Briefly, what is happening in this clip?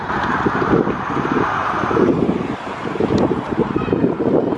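Wind buffeting the microphone outdoors, with a car's engine and tyres as it drives slowly off through a car park.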